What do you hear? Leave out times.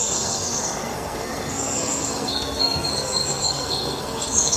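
Small birds chirping over a faint background hiss.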